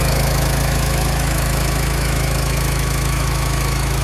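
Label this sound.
lawn tractor engine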